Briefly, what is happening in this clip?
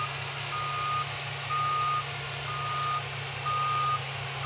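New Holland CX8090 combine harvester running steadily at work.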